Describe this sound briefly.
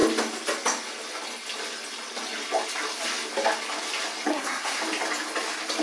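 Clothes being washed by hand: wet cloth scrubbed, lifted and wrung, with water splashing and sloshing in plastic buckets and a steel tub.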